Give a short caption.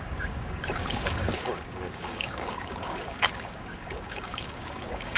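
A rowboat being rowed.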